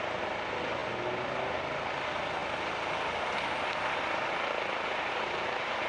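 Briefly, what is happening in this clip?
Eurocopter EC135 helicopter, twin turbines and fenestron ducted tail rotor, lifting off from a helipad and climbing away.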